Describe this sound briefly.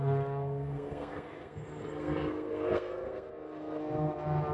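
Aerobatic biplane's piston engine and propeller running hard through a routine overhead, the pitch gliding up and down and the loudness swelling and fading as the plane climbs, tumbles and dives.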